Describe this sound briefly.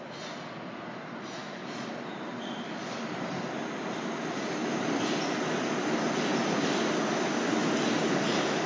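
New York City subway train running through the station on another track without stopping.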